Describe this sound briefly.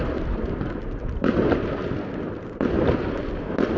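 Fireworks display: aerial shells bursting one after another in a rapid, unbroken series of bangs.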